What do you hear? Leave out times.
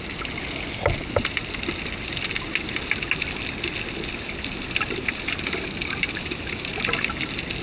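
Underwater ambience recorded through a camera housing: a steady low wash of water noise with scattered sharp clicks.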